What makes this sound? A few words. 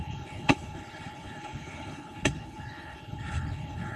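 hoe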